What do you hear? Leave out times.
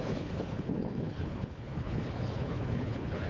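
A double-stack container train's well cars rolling past close by: a steady, unbroken rumble of steel wheels on the rails.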